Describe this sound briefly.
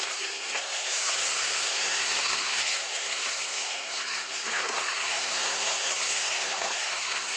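Hart cordless stick vacuum running with a steady motor whine, its floor head sucking up a thick layer of small cardboard bits off a carpet with a constant crunchy rattle. The sound swells and eases with each pass.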